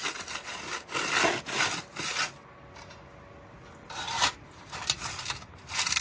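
Flat pry bar prying up asphalt shingles and a metal roof flashing being slid under the shingle course, scraping against the gritty shingles in three spells.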